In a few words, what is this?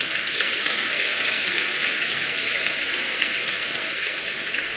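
applause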